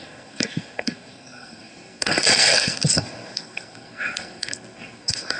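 Handling noise from a handheld camera being carried: scattered clicks and taps, with a loud rustle of something rubbing over the microphone about one and a half seconds in.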